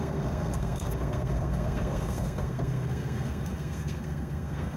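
A low, steady rumble with a few faint, sharp clicks, the clearest about a second in.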